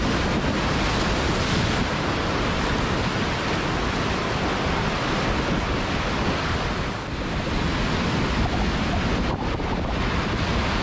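Loud, steady rush of large whitewater rapids, with water churning and breaking around the tubes of a cataraft.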